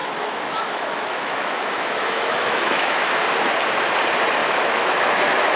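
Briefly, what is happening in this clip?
Modern double-decker bus driving past at low speed.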